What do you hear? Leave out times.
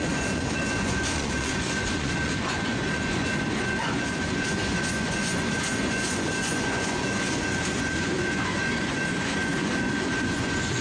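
Freight train of covered hopper and tank cars rolling steadily past, a continuous rumble of wheels on rail with light clickety-clack. A thin steady high tone sits over it throughout.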